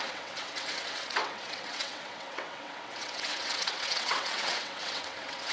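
Plastic vacuum-bag film crinkling and crackling as it is handled over composite parts under vacuum, the crackles getting busier about halfway through. A small vacuum pump hums steadily underneath.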